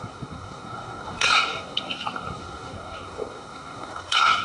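Metal baseball bat hitting pitched balls: a sharp, ringing ping about a second in, another about three seconds later, and a third right at the end.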